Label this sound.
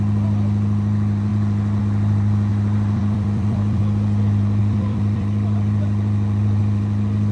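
car engine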